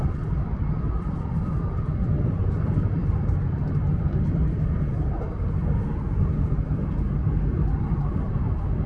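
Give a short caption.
Steady running noise inside the cabin of a Joetsu Shinkansen train at speed: a continuous deep rumble with no sudden sounds.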